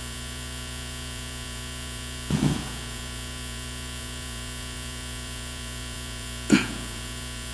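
Steady electrical mains hum in the sound system, with two brief faint noises: a soft one about two and a half seconds in and a sharper one near the end.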